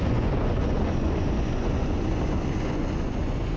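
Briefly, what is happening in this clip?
Loud, steady wind rush from a motorcycle moving at road speed, with the Honda 300 Rally's single-cylinder engine running faintly beneath it.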